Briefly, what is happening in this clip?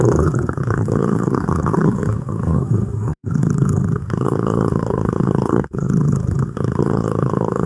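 Domestic cats purring close to the microphone, with the sound changing abruptly at a few cuts.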